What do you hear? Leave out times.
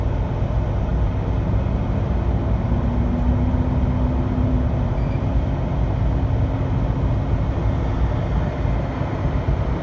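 A vehicle engine runs with a steady drone and a strong hum.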